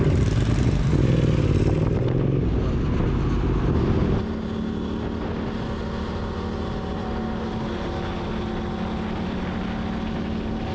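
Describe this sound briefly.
Yamaha Ténéré 700 motorcycle's parallel-twin engine running.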